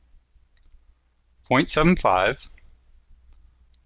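A man's voice speaks one short phrase about two seconds in, with a few faint clicks around it from numbers being entered into a computer calculator with the mouse.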